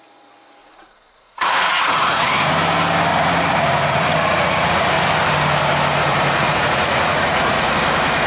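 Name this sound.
motorcycle engine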